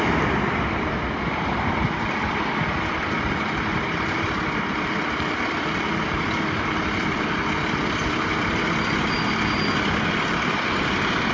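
Volvo fire engine's diesel engine running as the truck drives slowly forward out of the station bay; a steady engine hum with no siren.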